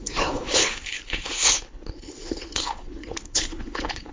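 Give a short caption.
Close-miked eating sounds: biting and chewing a red velvet Swiss roll with whipped cream. A dense run of short, crackly, wet mouth clicks and smacks.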